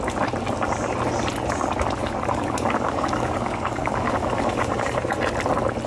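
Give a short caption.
A pot of fish-and-greens soup boiling steadily on the stove, a dense stream of small bubbling pops, with a steady low hum underneath.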